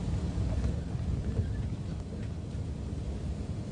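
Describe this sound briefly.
Steady low rumble of a vehicle's engine and tyres while driving through town traffic.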